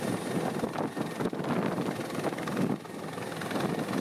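CH-146 Griffon military helicopter hovering low overhead, its rotor and turbine engines running loud and steady, with a brief dip in level about three seconds in.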